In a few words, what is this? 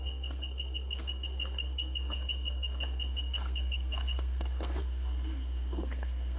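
insect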